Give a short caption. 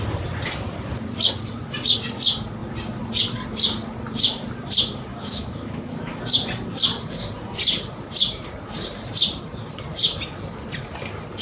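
Sparrows chirping.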